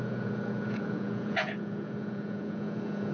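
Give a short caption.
Steady hum of running onboard machinery in a boat's engine room.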